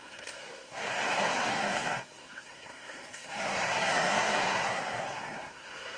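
A man blowing long, hard breaths into a handful of glowing charcoal to fan it into flame: a blow about half a second in, a longer one a couple of seconds later, and a third starting near the end.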